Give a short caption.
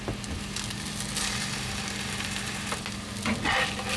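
Crumbed fish cakes sizzling as they shallow-fry in a frying pan, a steady crackling hiss.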